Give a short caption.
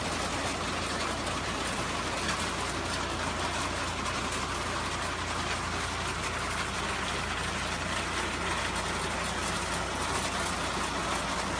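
Tractor with a mounted reaper running.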